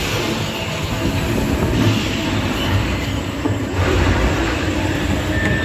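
Steady low rumble inside an indoor dark ride, the Bear-y Tales shooting ride's cars running along their track.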